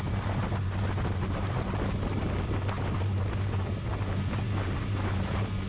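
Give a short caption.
15 hp outboard motor running steadily at full throttle, hitting its rev limiter, with wind buffeting the microphone and water rushing past the hull.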